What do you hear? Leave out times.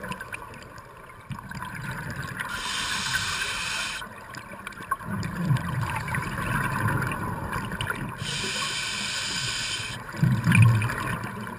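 Scuba regulator breathing underwater.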